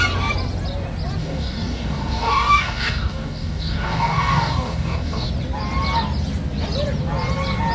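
Domestic geese honking repeatedly, a short call every second or two.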